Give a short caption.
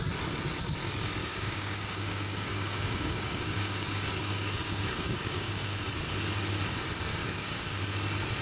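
SOOSAN STD14E top-hammer drill rig running steadily while drilling into rock, its engine and hydraulic drifter making a loud, even machine noise.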